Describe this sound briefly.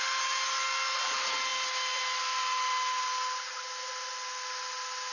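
Electric drill-driven glaze mixer running with a steady whine as its paddle stirs a bucket of liquid ceramic glaze.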